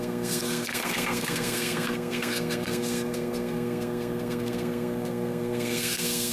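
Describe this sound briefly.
Origami paper being handled and folded: short spells of rustling, sliding and creasing with small clicks of paper on the table, over a steady electrical hum.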